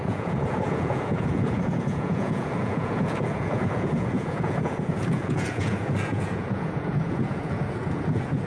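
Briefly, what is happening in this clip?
Passenger train running at speed, heard from inside the coach.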